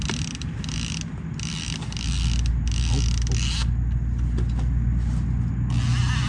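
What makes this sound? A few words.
fishing reel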